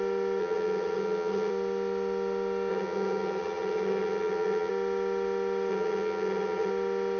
Sound Room In Marjaniemi, Hailuoto, Finnland - line tilt installation 01